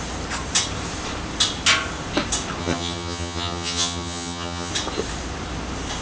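Someone drinking water from a glass: faint, irregular small clicks and gulps.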